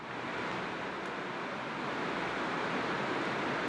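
A steady, fairly loud hiss of noise with no pitch, swelling in over the first half second and then holding level until it stops abruptly near the end.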